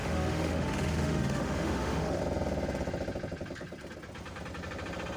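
Van's engine running, heard from inside the cabin as it drives, with a rapid even pulsing and a low hum. The sound drops about three seconds in and builds back up near the end.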